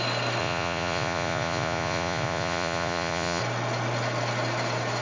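Wood lathe running with a steady low hum while a hand chisel cuts a small spinning wooden disc, turning a toy train wheel, its scraping hiss steady over the motor.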